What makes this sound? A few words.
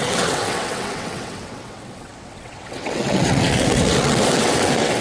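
ocean waves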